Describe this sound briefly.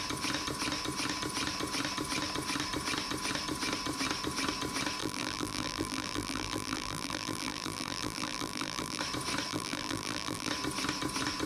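Stuart Models model beam engine running steadily, a fast even mechanical beat from its strokes and moving parts, with a steady whine underneath.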